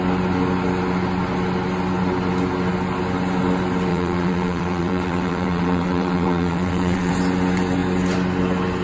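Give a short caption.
Steady hum of an electric space heater's fan, a few even low tones over a soft rush of air.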